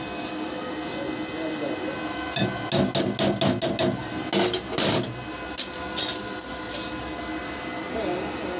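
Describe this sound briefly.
Chipping hammer knocking slag off fresh arc-weld beads on a steel plate.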